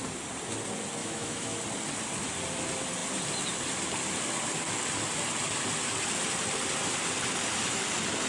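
Stream water rushing over small weir steps, a steady rush that grows slightly louder toward the end.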